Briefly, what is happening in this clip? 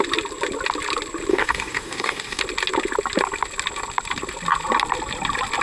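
Underwater water noise picked up by a submerged camera.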